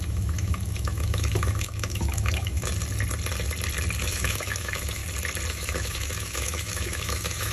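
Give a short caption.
Bay leaves, sliced onion and dried red chillies sizzling in hot oil in a non-stick pot, with a steady frying hiss. A silicone spatula stirs them now and then, adding small scraping clicks.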